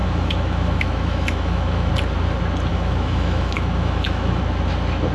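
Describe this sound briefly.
Mouth sounds of someone eating gelato: about eight small wet clicks and lip smacks, scattered and irregular, over a steady low hum.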